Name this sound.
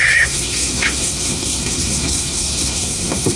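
duck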